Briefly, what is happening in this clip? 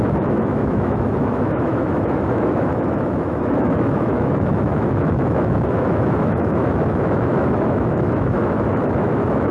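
Lava fountain erupting.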